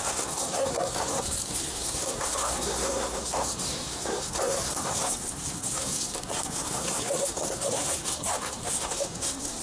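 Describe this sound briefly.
Water spraying from a hose nozzle and splattering over a motorcycle's bodywork and wheels as it is rinsed, a steady hiss with uneven louder splashes.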